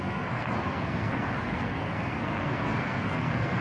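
A steady low outdoor rumble, swelling slightly toward the end.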